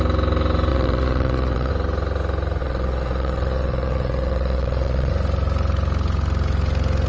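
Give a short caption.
Yanmar YDG600VST-5E soundproofed diesel generator running steadily, driven by its single-cylinder Yanmar L100V air-cooled diesel engine.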